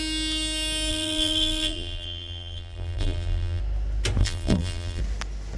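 Bus horn sounding one steady, even blare that cuts off about two seconds in, followed by a short high beep and a few knocks of handling in the cab.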